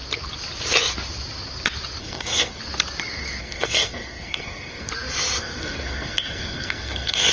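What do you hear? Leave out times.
A man biting and chewing grilled crocodile meat close to the microphone, with many sharp wet smacking clicks and a few louder, longer bites. A steady high insect buzz runs underneath.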